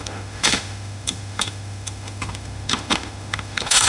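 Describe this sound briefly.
Spacebar keycap being pulled off an RK84 mechanical keyboard with a keycap puller.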